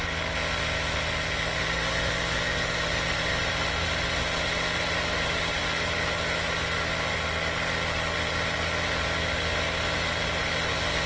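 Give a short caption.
Microlight aircraft engine running in flight, a steady drone whose pitch rises and dips a few times.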